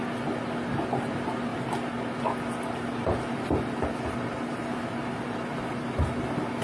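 A small toy ball dropped by a dog, bouncing on a wooden floor: two quick knocks about three seconds in, with a few more single knocks later, over a steady low room hum.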